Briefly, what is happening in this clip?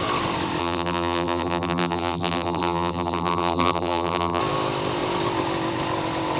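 Kawasaki KX250 dirt bike's two-stroke engine running under way, its pitch rising and falling again and again as the throttle opens and closes.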